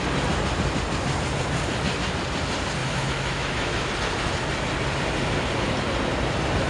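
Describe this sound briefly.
Freight train of autorack cars rolling past at close range, a steady loud rumble of steel wheels on rail.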